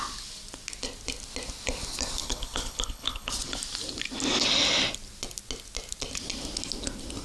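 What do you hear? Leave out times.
Close-up wet mouth sounds into an ASMR microphone: rapid sharp clicks and smacks of tongue and lips, in bursts with short pauses.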